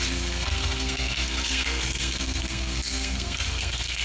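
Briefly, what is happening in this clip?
Patties sizzling in hot oil in a frying pan, a steady crackling hiss with frequent sharp spits and pops as they are turned in the pan.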